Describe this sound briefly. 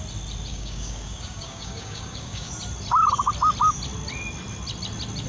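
Zebra dove calling.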